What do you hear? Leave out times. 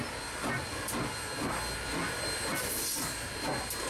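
Southern Railway 630, a 2-8-0 steam locomotive, working slowly across a trestle.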